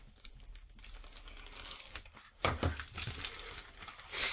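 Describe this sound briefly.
Clear plastic kit bag crinkling and rustling as a plastic model sprue is handled and slid out of it.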